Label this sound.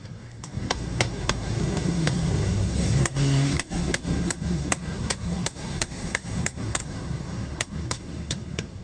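hammer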